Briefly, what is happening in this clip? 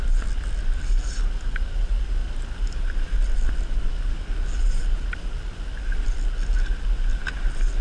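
Wind buffeting the camera's microphone as a low, uneven rumble, with water lapping against a plastic kayak's hull and a few faint clicks.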